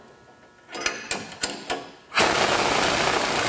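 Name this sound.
impact wrench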